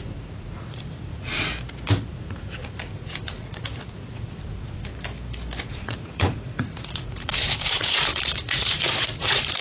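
Trading-card pack wrapper being torn open and crinkled by hand, in a run of loud crackling from about seven and a half seconds in. Earlier there is a quiet stretch broken by two sharp clicks.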